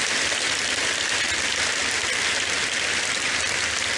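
Large congregation applauding, a dense, steady sound of many hands clapping.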